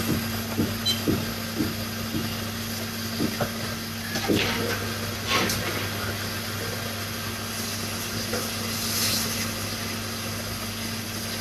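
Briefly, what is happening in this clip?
Small hand tools clicking and tapping during soldering work on a laptop motherboard.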